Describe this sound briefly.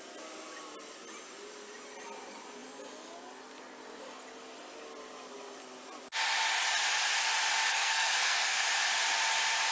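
Large axial fans of a corn dryer running.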